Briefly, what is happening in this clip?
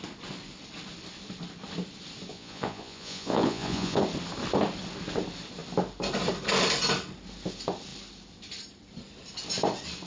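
Dishes and cutlery clinking and knocking in a kitchen sink during washing up: irregular clinks and clatters, some much louder than others.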